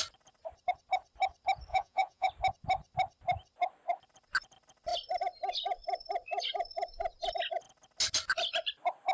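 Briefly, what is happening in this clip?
Cinnamon bittern calling.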